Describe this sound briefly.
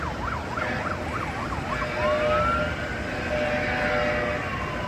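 Emergency vehicle siren wailing.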